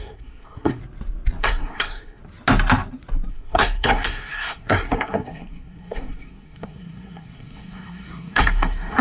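Braided stainless-steel water supply hose and its fittings clicking and knocking irregularly as the hose is turned to thread it onto a fitting, bumping against the cabinet. A low steady hum comes in about halfway through.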